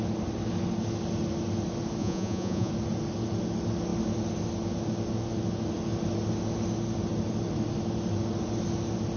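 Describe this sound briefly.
Steady machine drone with a strong low hum from the spray-finishing equipment, overlaid several times by the hiss of a paint spray gun spraying in short passes.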